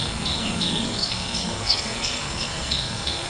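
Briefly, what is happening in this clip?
Birds calling: scattered short, high chirps throughout.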